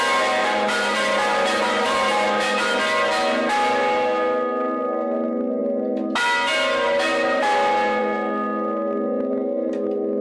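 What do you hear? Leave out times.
Several large church bells swinging in their frame and struck by their clappers again and again, in a loud, overlapping peal heard right beside the bells.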